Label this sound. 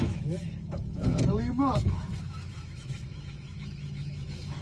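motor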